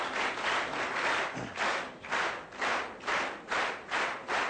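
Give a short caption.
A large audience applauding.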